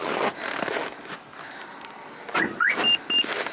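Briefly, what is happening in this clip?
Footsteps crunching on frozen snow around a frost-covered Chevrolet Lanos, with scrapes and clicks of handling.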